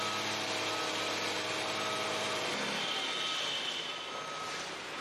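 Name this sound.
truck engine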